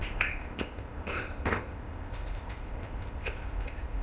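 Utensils clicking and scraping against a glass salad bowl as salad is tossed and served: a few light clicks, with the loudest scrapes about one and a half seconds in.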